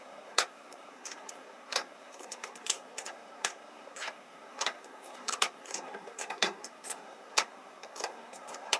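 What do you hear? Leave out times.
Filled glass jars and their lids being handled and closed.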